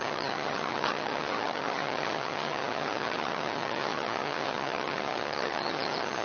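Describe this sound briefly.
Steady rush of flowing water.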